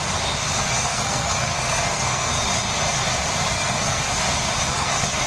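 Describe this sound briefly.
Avro Vulcan B.2's Rolls-Royce Olympus turbojets running steadily on the ground at a constant power setting: a dense, even rush of jet noise with a steady high whine over it.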